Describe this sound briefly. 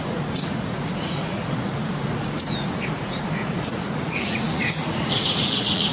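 Birds singing.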